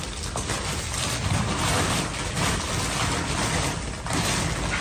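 Rustling and crinkling of a woven plastic sack and the packets inside it as someone rummages through it, with a small knock about one and a half seconds in.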